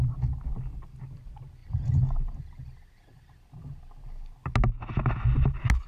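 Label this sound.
water splashing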